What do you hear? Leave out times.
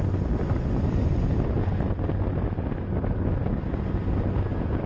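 Lifeboat engine running with a steady low hum, under loud wind rushing over the microphone.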